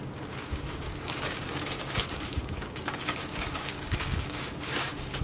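Clear plastic packaging of a pair of socks crinkling and rustling as it is handled and pulled open, in short irregular crackles, over a faint low hum.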